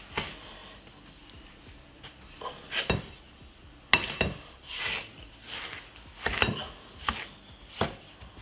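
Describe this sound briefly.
A wooden spoon knocks and scrapes against a glass mixing bowl while butter and sugar are creamed by hand.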